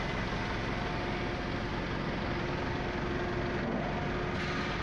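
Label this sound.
forklift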